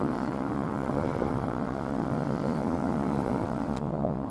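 Steady low outdoor rumble of night-time city background noise, with one short sharp click about four seconds in.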